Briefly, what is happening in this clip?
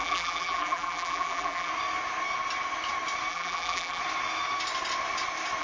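Hegenscheid 105 underfloor wheelset lathe turning a railway wheel, giving a loud steady high-pitched squeal that wavers slightly and drifts slowly lower.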